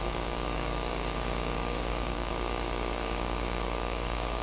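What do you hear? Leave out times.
Steady electrical hum and hiss: a low buzz with several steady tones over a wide hiss, starting suddenly and cutting off suddenly.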